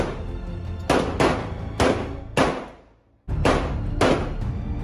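Handgun shots fired in quick strings, about eight sharp cracks each with a short ringing tail, spaced roughly a third of a second to a second apart. The sound drops out completely for a moment about three seconds in.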